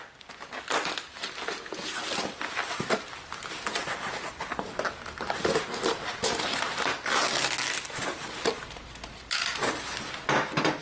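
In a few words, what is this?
bubble wrap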